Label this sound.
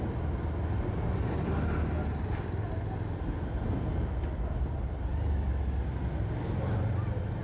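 vehicle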